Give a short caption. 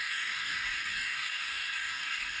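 Zipline trolley pulleys running along a steel cable.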